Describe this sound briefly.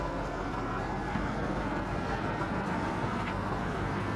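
Diesel shunting locomotive's engine running and growing louder.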